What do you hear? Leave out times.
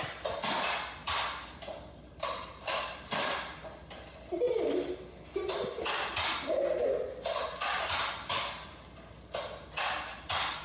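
Toy foam-dart blaster being fired over and over.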